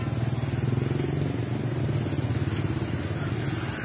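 A small engine running steadily at an even pitch.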